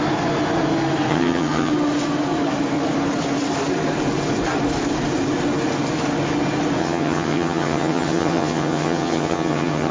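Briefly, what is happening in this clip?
Siemens VAL 208 rubber-tyred driverless metro train running through a tunnel, heard from inside the car: steady running and rolling noise with a motor whine.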